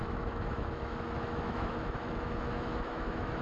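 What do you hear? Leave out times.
Yamaha FZ6's inline-four engine running steadily at highway speed, around 150–165 km/h, with its pitch holding nearly level, under continuous wind and road rush on the microphone.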